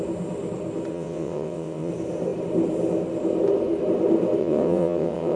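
Steady rumble of an Amtrak passenger train in motion, heard from inside the coach, running close alongside a string of covered hopper cars. It grows somewhat louder about halfway through.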